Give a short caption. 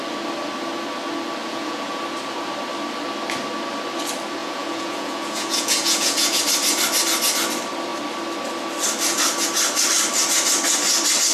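A CNC machine's spindle runs with a steady hum while a 1/8-inch end mill cuts slots into a wooden cue billet held on a rotary fourth axis.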